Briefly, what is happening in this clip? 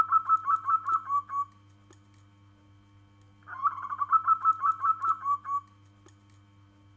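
Zebra dove (perkutut) singing its cooing call.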